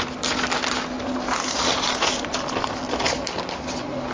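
Butcher paper crinkling and rustling in irregular short crackles as it is folded and wrapped around a brisket.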